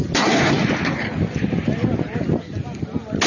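Two rifle shots about three seconds apart, each sharp and followed by a short echoing tail.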